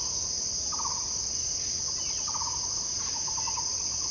新珊路, Baoshan Township, Hsinchu County - Birds and high-speed train
Near the high-speed railway, Birds sound, traffic sound, Zoom H2n MS+XY